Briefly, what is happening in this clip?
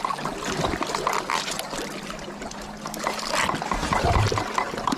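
Knocks and splashes of water around a small fishing boat.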